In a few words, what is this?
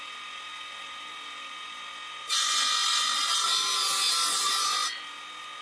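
table saw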